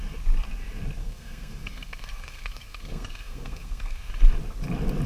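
Footsteps and dry branches scraping and rustling against gear close to a helmet-mounted camera, with irregular low thumps and a few louder knocks as the wearer pushes through dry brush.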